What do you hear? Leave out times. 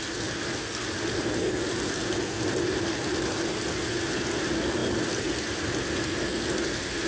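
Heavy rain pouring steadily onto pavement and a flooding street.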